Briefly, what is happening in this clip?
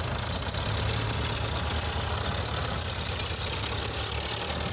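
Two diesel tractor engines, a Farmtrac and a Mahindra, running under load as they pull loaded trolleys.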